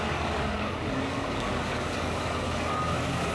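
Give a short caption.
Engine of a large marina boat forklift running steadily as it carries a boat on its forks, heard from a distance with a constant low hum.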